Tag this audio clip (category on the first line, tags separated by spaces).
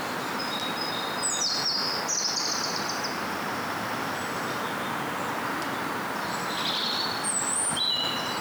Soundscapes > Nature
Bird Birds Birdsong Day Environment Field-recording Forest Nature Park Peaceful Traffic Trees Wind